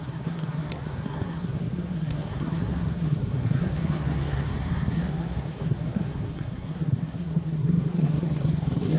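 Steady low engine drone, like a motor running nearby, with a few sharp faint clicks.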